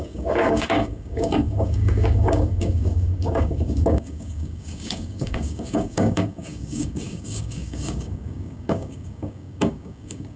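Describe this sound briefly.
Plastic parts of a power tool's switch housing being handled and fitted together: scattered small clicks, taps and rubbing.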